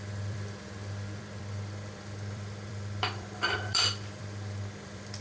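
A few sharp clinks of a glass spice bowl and steel spoon against a steel cooking pot as ground spices are added, the loudest about three and a half seconds in, over a steady low hum.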